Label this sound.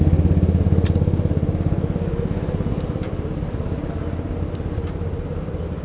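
vehicle engine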